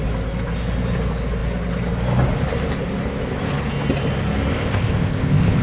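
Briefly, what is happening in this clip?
Off-road 4x4's engine heard from inside the cab while driving a muddy track. The revs rise and fall several times.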